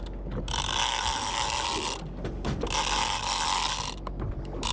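Big-game conventional fishing reel cranked hard in three spurts, its gears whirring, with rapid fine clicking in the pauses between, while reeling in a hooked blue shark on heavy line.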